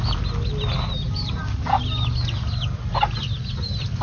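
Chickens clucking, with many short, high chirps throughout and a few louder calls about two and three seconds in, over a steady low rumble.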